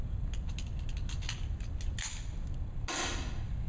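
A few faint clicks, then about three seconds in a single sharp air pistol shot that rings briefly off the walls of the indoor range.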